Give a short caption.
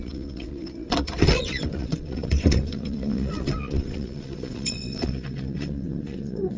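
Twin-turbo LSX V8 race car running on track.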